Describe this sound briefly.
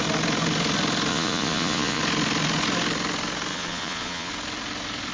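Mitsubishi 4M40 four-cylinder diesel in a Nissan Civilian bus idling with a rapid, even knock, heard close up at the open engine bay.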